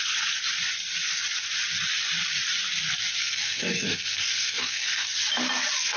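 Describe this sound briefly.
Chopped onion sizzling steadily in hot oil and butter in a pan.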